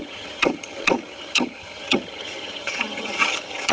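Hammer driving nails into a plywood board, sharp blows about two a second: five strikes, a pause of nearly two seconds, then another near the end.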